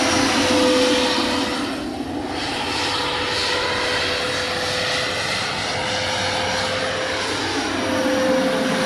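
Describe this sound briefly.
Radio-controlled scale model helicopter flying at the field: a steady whine from its engine and rotors, swelling and sweeping in tone as it passes back and forth.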